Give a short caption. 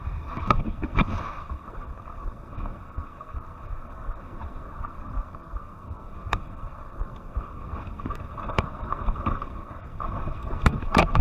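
Fat-tire e-bike ridden over a bumpy dirt trail: a steady rumble of tyres and wind on the microphone under a high steady whine, broken by sharp knocks and rattles as the bike hits bumps.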